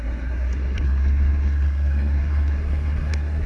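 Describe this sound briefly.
Land Rover Discovery 300Tdi's four-cylinder turbo-diesel engine running as the truck crawls over a rough muddy track.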